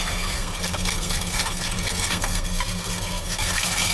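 Plastic spoon stirring granulated sugar into vinegar in a stainless steel saucepan: a soft, continuous scraping and swishing as the sugar grains dissolve, over a steady low hum.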